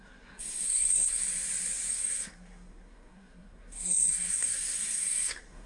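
Vapor Giant Mini mechanical mod and rebuildable atomizer being vaped: two hissing pulls of about two seconds each, the second starting about four seconds in, each with a thin high whistle.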